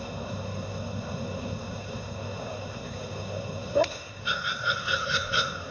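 A golf club striking the ball in a full swing, one sharp crack about three and a half seconds in. Right after it a bird calls, a quick run of about seven short notes.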